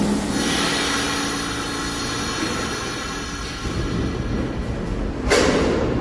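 R46 subway train starting to pull out of a station: a steady low hum that stops about half a second in, then a hiss of air, then a low rumble rising as the cars begin to roll about three and a half seconds in, with a short loud burst of noise about five and a half seconds in.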